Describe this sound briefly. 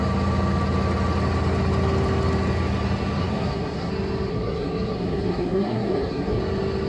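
Estarta 312 centerless grinding machine running under power.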